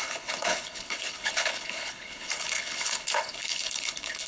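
Cardboard box and plastic-bagged accessories being handled: packaging rustling and crinkling in short bursts, with a sharp rustle a little over half a second in and another just past three seconds in.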